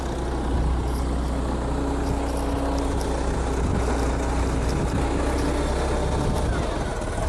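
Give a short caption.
LPG-fuelled engine of a 1992 Kalmar GC4.5-500 forklift running as the truck drives and manoeuvres, a steady low drone.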